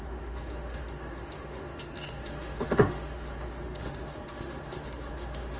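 Fillet knife cutting into a small porgy on a countertop, with faint scraping cuts and one sharp knock about three seconds in.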